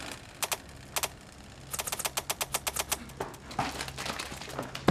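Ice cubes clattering onto a wooden floor as sharp clacks. Two single hits come about half a second apart, then a fast run at roughly eight a second that thins out. A heavier thud near the end is the loudest sound.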